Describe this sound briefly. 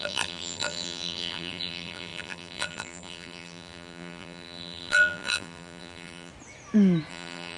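Metal spoon clinking against a porcelain bowl while eating: a scatter of light clicks.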